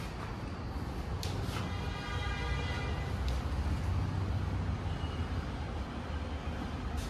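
Steady low machine hum, with a few short knocks and a brief squeak of about a second, about two seconds in, while cloths wipe the wet car.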